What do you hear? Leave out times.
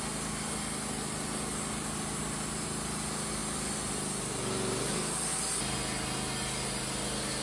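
Wood-Mizer LT35 hydraulic sawmill running, its engine driving the band blade through southern yellow pine.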